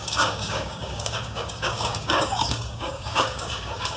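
Chow Chow dogs panting in quick, irregular breaths, with scattered light clicks, while excited to be let out.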